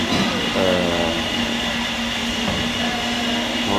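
Steady mechanical hum with a constant low tone from background machinery, running evenly throughout. A man's short hesitant 'euh' comes about a second in.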